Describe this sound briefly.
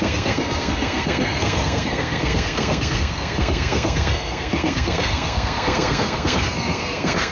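Container freight train wagons rolling past close by, their wheels clattering over the rail joints in a steady, dense run of clicks.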